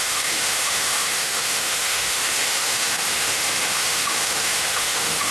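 Ginger-garlic paste and green chillies sizzling in hot oil in a kadai as they are stirred: a steady, even frying hiss.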